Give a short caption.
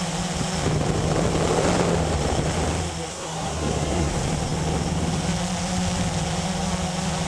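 Blade 350QX quadcopter's four brushless motors and propellers humming steadily in flight, heard from the camera on the airframe, their pitch shifting as the throttle changes.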